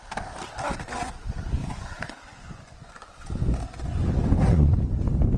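Skateboard wheels rolling and carving on a concrete bowl, with a few light clicks early on. From about three seconds in, a loud low rumble of wind buffeting the microphone takes over.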